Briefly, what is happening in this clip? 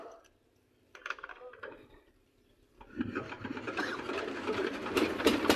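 Small diesel engine of a three-wheeled cargo vehicle being hand-cranked. A couple of short clanks come first.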